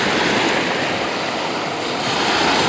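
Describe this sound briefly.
Small Black Sea waves breaking and washing onto the shore.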